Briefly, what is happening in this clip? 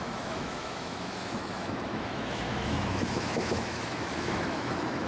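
Slow freight train rolling along, led by a caboose, with a heavy-load flatcar carrying a large generator.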